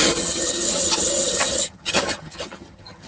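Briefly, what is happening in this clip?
Small lathe boring into and turning a piece of red hardwood: a harsh cutting noise that starts and stops several times.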